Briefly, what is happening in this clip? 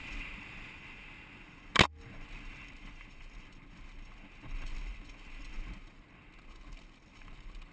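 Giant Glory downhill mountain bike riding fast down a dirt trail: tyres rolling over dirt and dry leaves, the bike rattling, and wind rushing over the microphone.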